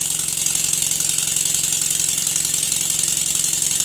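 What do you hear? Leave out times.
Stuart S50 model steam engine running on compressed air.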